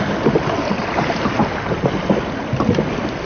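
Small waves lapping and slapping irregularly against the tube of a drifting inflatable boat, with wind on the microphone; one sharper slap just before the end.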